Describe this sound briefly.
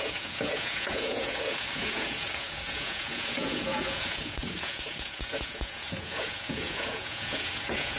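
Chunks of vegetables and chicken sizzling in a large pot while being stirred with a wooden spatula, which knocks and scrapes against the pot in clusters of sharp clacks.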